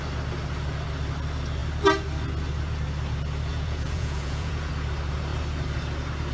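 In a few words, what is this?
vehicle engine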